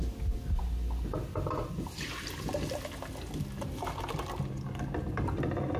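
Blended tomato purée poured from a bowl into a pan of hot olive oil and chopped onion, the pour and its sizzle filling in from about two seconds in.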